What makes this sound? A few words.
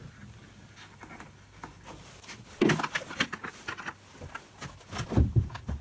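screwdriver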